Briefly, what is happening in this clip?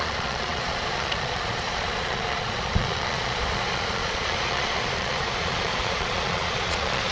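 Steady rushing noise of wind and water aboard a river cruise ship under way.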